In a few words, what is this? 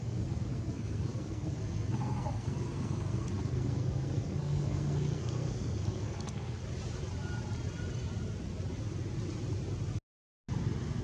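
rumble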